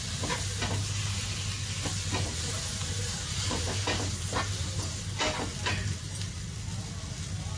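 Spiced masala with chopped tomato sizzling in a nonstick wok while a wooden spatula stirs and scrapes through it. Short knocks of the spatula against the pan come now and then, the loudest about five seconds in.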